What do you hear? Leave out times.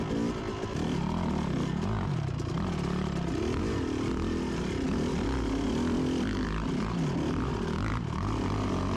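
Yamaha YZ250X two-stroke dirt bike engine, fitted with a flywheel weight, heard from on board while being ridden on rough trail. Its revs rise and fall continuously.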